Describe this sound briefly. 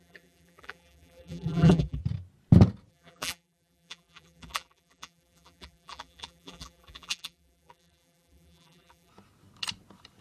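Irregular clicks, knocks and rattles of a metal carrying case and the vintage multimeter inside being handled by hand.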